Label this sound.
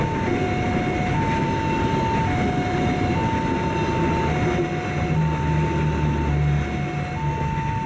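crossing alarm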